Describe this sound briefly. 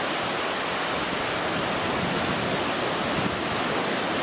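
Water cascading over concrete blocks in a river, a loud steady rush.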